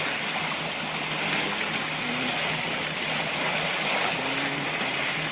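Motorboat under way: a steady low engine hum under a constant rush of water along the hull and wind.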